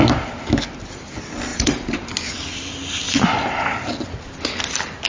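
Craft handling sounds: a plastic vinyl squeegee set down and transfer tape peeled off an acrylic keychain blank. Several sharp clicks and taps with a soft rustle between them, and a quick run of clicks near the end.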